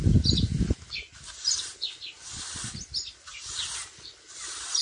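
Birds chirping in short, scattered calls, with a loud low rumble in the first second.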